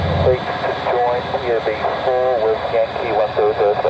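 Air traffic control radio voices, heard through the aircraft's radio with a steady hiss and clipped, narrow tone.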